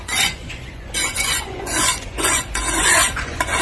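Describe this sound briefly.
Steel mason's trowel scraping and tapping wet mortar along the joints of a concrete block wall.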